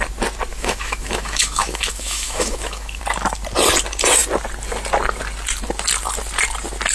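Close-up chewing and biting on oily braised pig intestines: a run of irregular sharp mouth clicks and smacks. The loudest cluster comes about three and a half seconds in.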